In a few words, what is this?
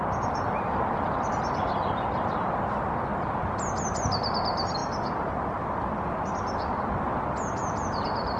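songbird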